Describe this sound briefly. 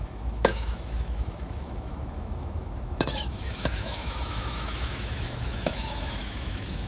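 Metal Chinese ladle scraping and clanking against a carbon steel wok as stir-fried food is scooped out, with hot food sizzling in the wok.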